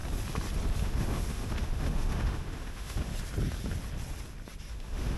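Strong wind buffeting the microphone: a low rumble that sets in abruptly and rises and falls in gusts.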